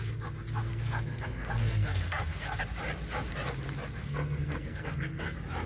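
Old English Sheepdog panting close by: a fast, even run of short breaths.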